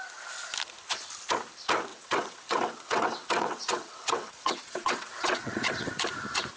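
Wooden pestle pounding chilies, garlic and salt in a wooden mortar: a steady rhythm of knocks, about two and a half a second, starting about half a second in.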